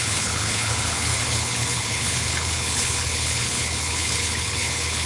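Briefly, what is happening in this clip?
A steady low mechanical hum runs throughout, with faint wet squishing and light ticks from a gloved hand kneading chicken pieces in marinade.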